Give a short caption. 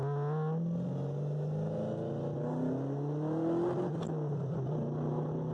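Ferrari Dino 308 GT4's V8, with its near-straight-through Challenge exhaust, heard from the cabin as the car pulls away.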